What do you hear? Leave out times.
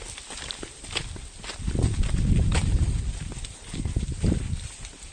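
Footsteps on sandy ground and the crackle of plastic grocery bags swinging in a man's hands as he walks.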